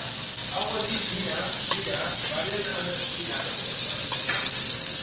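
Thin meat cutlets sizzling steadily on a hot ridged griddle plate.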